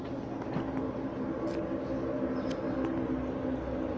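A steady mechanical hum of a running machine, with a few faint clicks over it.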